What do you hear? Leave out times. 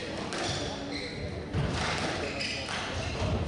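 Squash rally.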